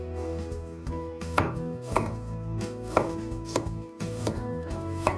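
Chef's knife slicing garlic cloves on a wooden cutting board: sharp knocks of the blade striking the board, about one or two a second at an uneven pace.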